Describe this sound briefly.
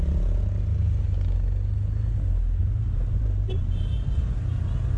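Steady low rumble of motorcycle and car traffic while riding among it, with about eight short horn beeps from surrounding vehicles, most of them in the first two-thirds and several in quick pairs.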